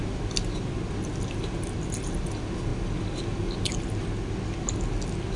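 A person chewing food with scattered small wet clicks, over a steady low hum.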